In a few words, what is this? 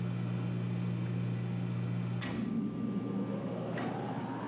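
lathe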